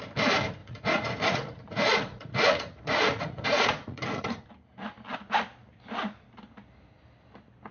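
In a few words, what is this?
drain snake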